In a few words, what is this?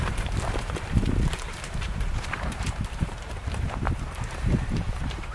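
cattle hooves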